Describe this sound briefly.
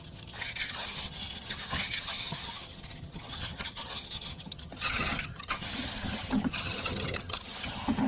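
Paper-craft sounds close to the microphone: scissors cutting through card.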